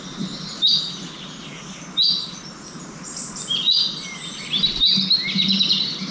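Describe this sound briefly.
Blue tits chirping inside a nestbox.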